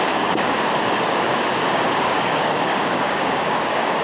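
Steady rush of a mountain stream running over rocks, with one short knock about half a second in.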